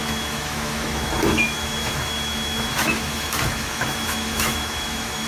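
Cardboard gift box and paper packing being handled and pulled open: a few short scrapes and taps, the loudest about a second in, over a steady low hum.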